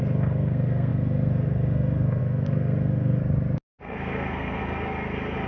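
Diesel engine of heavy construction machinery running steadily with a low, even hum. A sudden break comes just before three and a half seconds in, followed by a quieter steady engine hum.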